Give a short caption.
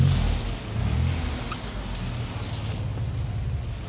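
A car engine running and revving, its pitch swelling and falling back a few times.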